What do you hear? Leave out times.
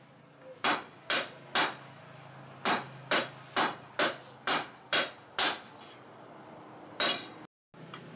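Sledgehammer blows on a red-hot steel blade over a small steel anvil during hand forging.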